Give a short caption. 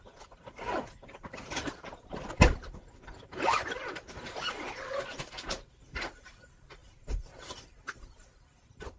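Clear plastic zippered bedding bag being handled and unzipped.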